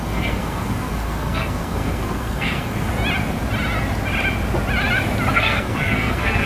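Narrow-gauge grain hopper wagons rolling slowly past with a steady low rumble. Over it come short, wavering high squeals and chirps, growing thicker from about two and a half seconds in.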